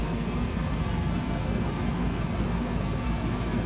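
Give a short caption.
Shoe finishing machine running with a steady drone, its motor-driven brushes and buffing wheels spinning as a leather sole and heel are held against them.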